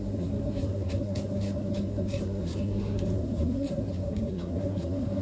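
Flat paintbrush scrubbing gouache across paper: faint, repeated short brush strokes, about two to three a second, over a steady low hum.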